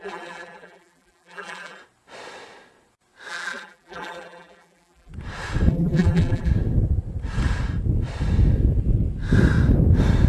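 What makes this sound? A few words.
breathing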